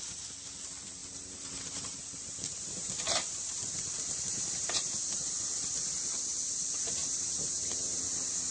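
Small twig fire burning in a tin-can hobo stove, with a few sharp crackles and snaps over a steady high hiss.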